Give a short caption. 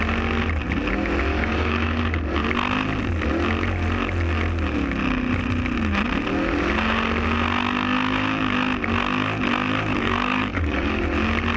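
LS3 V8 car doing a burnout.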